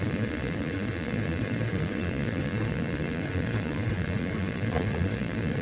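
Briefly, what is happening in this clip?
A steady mechanical hum and rush.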